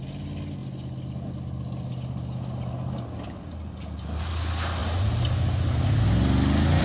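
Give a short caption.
1996 GMC Sierra K1500 pickup driving through a mud puddle.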